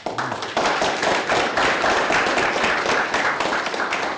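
Audience applause: many hands clapping in a dense, steady wash that swells up over the first second.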